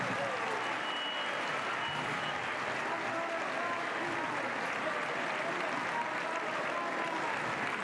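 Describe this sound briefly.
Audience applauding steadily throughout, with voices calling out over the clapping.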